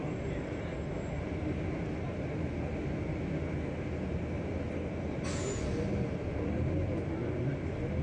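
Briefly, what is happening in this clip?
Engine and road noise of a moving vehicle heard from inside its cabin, the engine's pitch rising and falling as it drives round a roundabout.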